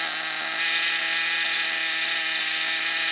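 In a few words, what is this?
nitro engine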